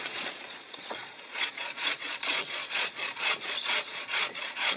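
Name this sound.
bow saw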